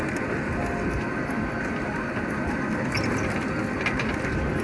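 Steady rumble of a moving monorail ride with wind buffeting the phone's microphone, the phone held out of the car into the airstream.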